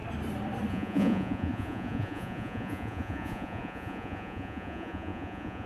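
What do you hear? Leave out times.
Steady low rumble of a moving vehicle, heard from inside.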